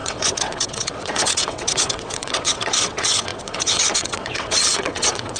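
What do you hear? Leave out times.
A spanner tightening the nut on an awning bracket bolt.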